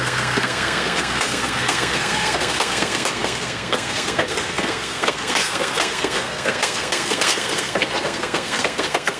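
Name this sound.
passenger train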